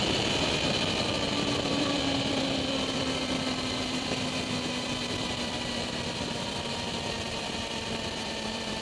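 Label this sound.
motorcycle engine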